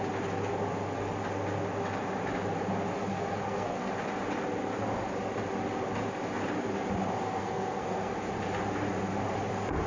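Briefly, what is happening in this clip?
A steady mechanical hum, like a motor or fan running.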